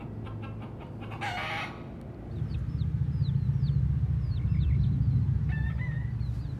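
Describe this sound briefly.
Feral chickens calling.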